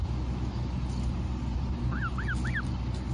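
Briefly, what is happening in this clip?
Canada goose goslings peeping.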